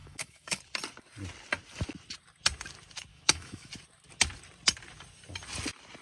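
A blade chopping at a green bamboo cane: about a dozen sharp, irregular knocks, with leaves rustling between them.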